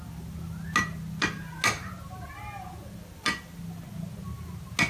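Meat cleaver chopping on a thick round wooden chopping board: five sharp knocks at uneven intervals, three close together about a second in, then two more spaced out.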